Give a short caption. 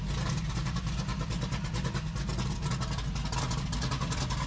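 A vehicle engine running steadily close by.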